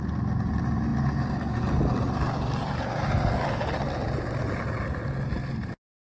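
Skateboard wheels rolling over a coarse exposed-aggregate path, a steady rumble that cuts off abruptly near the end.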